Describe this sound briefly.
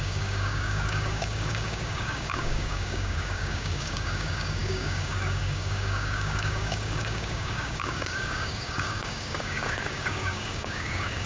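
Woodland ambience: birds call in the background over a steady low hum, with scattered sharp clicks and crackles throughout and a few louder pops.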